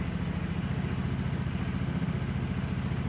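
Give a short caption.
A quick string of short high beeps.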